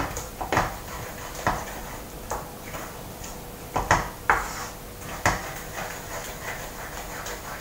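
Wooden spatula scraping and knocking against a wok while stirring, with a dozen or so irregular strokes, some in quick pairs.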